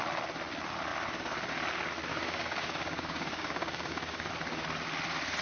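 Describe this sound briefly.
UH-60 Black Hawk helicopter's rotors and twin turboshaft engines running, fairly quiet and steady, as it flies in and sets down.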